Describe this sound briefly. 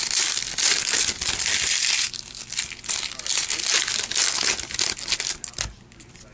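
Football trading-card packs being ripped open.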